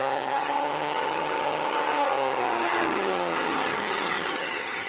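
Triton benchtop thickness planer running steadily. About two seconds in, its motor and cutterhead begin winding down in a falling whine as the machine coasts to a stop.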